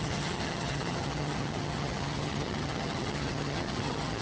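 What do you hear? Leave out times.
Rough sea surf breaking and washing ashore continuously, swelling in surges as waves break.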